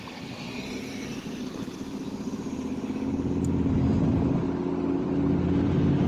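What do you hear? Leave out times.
Road traffic: a motor vehicle's engine growing steadily louder as it approaches, running with a low steady drone over traffic noise, until the sound cuts off abruptly.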